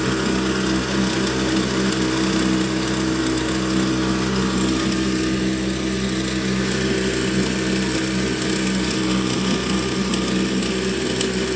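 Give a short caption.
A YADAO 3.5 HP two-stroke outboard motor running steadily at a slightly raised, clamped throttle, with its lower unit in a trash can of water, during its first break-in run straight out of the box.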